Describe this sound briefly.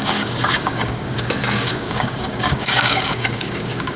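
Hands handling an 8-inch speaker woofer and pushing its wire connectors onto the terminals.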